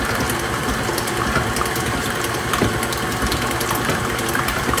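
Tilt-head stand mixer running steadily with its beater turning in a steel bowl, with light irregular ticking throughout; the head is held down by hand because it will not lock.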